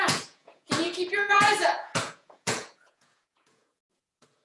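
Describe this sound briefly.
A voice talking in short phrases with brief pauses between them.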